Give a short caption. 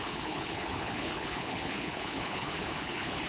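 Small mountain-stream waterfall: water spilling in a thin sheet over a rock ledge into a shallow pool, a steady rushing splash.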